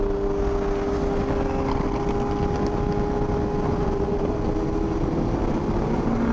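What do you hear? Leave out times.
Sport motorcycle engine under way with heavy wind noise on the microphone. It holds a steady note.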